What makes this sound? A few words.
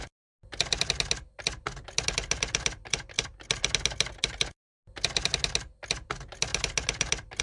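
clicking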